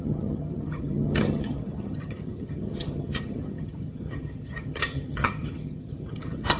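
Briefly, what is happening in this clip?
Metal tools and parts clinking and tapping inside a bare 327 small-block Chevy engine block as the cam bearings are being removed. Irregular light clinks.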